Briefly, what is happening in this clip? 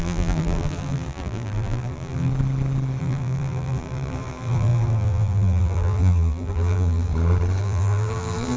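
Offroad race car's engine heard from inside the cab, its revs rising and falling again and again as it is driven hard around the dirt track.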